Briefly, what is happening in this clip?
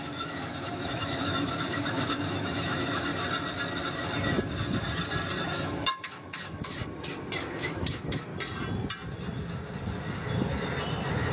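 A flat metal spatula scraping and tapping quickly on a large flat griddle as an egg keema mixture fries and is stirred and chopped.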